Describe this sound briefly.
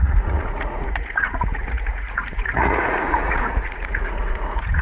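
Water sloshing, gurgling and bubbling from a swimmer's arm strokes, heard muffled from under the water, in irregular thumps and rushes.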